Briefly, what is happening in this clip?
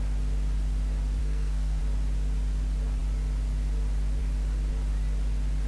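A steady low electrical hum with an even background hiss.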